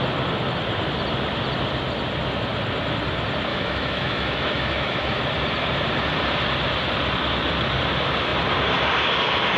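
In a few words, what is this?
ambient noise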